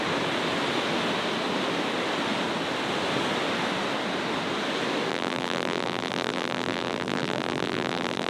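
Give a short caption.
Rough surf: a steady rush of breaking waves, with wind.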